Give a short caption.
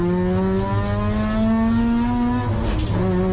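Mazda RX-8's two-rotor Wankel engine, with a home-made long-tube exhaust and Borla silencer, under full throttle.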